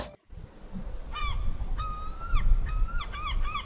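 A flock of geese honking: a few separate calls, then a quick run of honks about three a second, over a low rumble.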